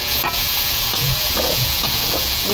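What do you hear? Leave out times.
Metal spatula stirring and scraping meat frying in oil in a black iron kadai, with a steady sizzle and sharp clacks of the spatula against the pan.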